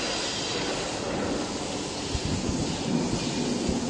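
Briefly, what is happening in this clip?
Steady machinery noise of a bus assembly hall: a constant hiss over a low rumble.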